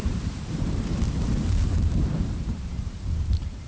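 Wind buffeting an outdoor microphone: an uneven low rumble that swells and falls back in gusts.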